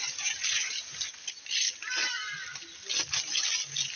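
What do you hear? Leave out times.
Close-up crackling and rustling of a ripe banana being peeled and bitten.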